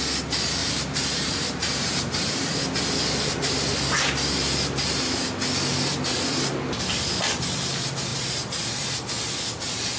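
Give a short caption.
Aerosol spray can of primer hissing as it is sprayed onto steel plate, the hiss broken by many short clicks and stops.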